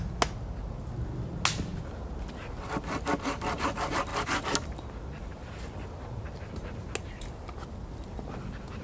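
A few sharp clicks, then a folding hand saw cutting through a fallen branch in a run of quick, even strokes, about six a second, for around two seconds.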